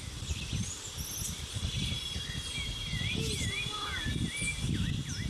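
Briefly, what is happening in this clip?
Small birds chirping, with many short repeated dipping chirps and a few higher notes, over a steady high insect buzz and a low rumble.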